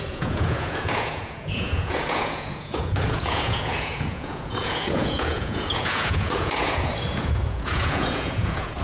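Squash rally: sharp knocks of the ball off the rackets and the court walls, irregularly spaced, starting about three seconds in, with players' footsteps thudding on the court floor.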